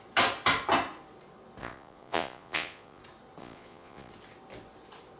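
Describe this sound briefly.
Tarot cards being drawn from a deck and laid out on a table: light flicks and clicks of card on card.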